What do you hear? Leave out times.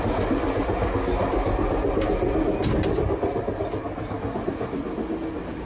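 Running noise of a Tri-Rail commuter train heard from inside a moving coach.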